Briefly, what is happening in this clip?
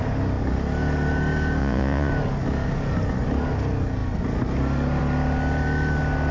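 ATV engine running under throttle at a steady pitch, with a thin high whine on top. The throttle is eased off and reopened several times, the engine note dipping and coming back each time.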